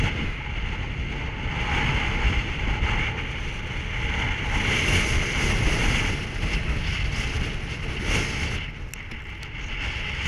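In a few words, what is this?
wind noise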